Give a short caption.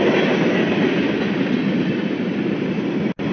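Union Pacific freight train rolling past.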